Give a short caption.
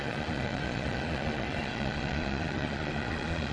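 Freight cars of a manifest freight train rolling steadily past at close range: steel wheels running on the rails make a loud, even noise, with faint high-pitched wheel squeal at times.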